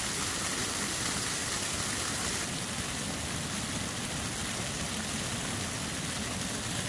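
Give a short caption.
Snow shower falling on the tent and ground.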